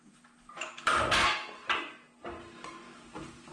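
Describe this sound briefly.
Steel crossmember of a four-post car lift being slid down its post by hand, giving a series of metal-on-metal clanks and knocks as it catches over the lock notches.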